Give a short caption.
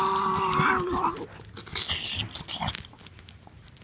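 Two drawn-out vocal calls, each held on one steady pitch.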